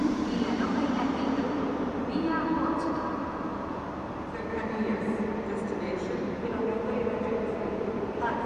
Estació de França
Mythical ferroviary Station. Long reverbs and echoing